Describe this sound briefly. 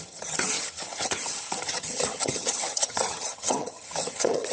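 Disposable plastic gloves crinkling and soft yeast dough being squeezed, slapped and pulled against a plastic bowl as the risen dough is punched down and kneaded by hand.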